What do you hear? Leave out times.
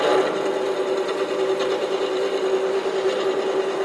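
SC2 mini lathe running with its spindle turning, a steady whine from its motor and drive.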